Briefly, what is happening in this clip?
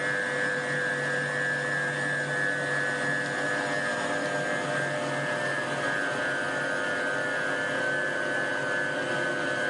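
Stainless-steel QS-9J bowl chopper: scattered knocks and clunks of metal bowl and lid as greens are loaded and the lid is fitted.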